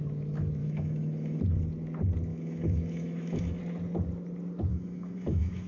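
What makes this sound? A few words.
kayak hull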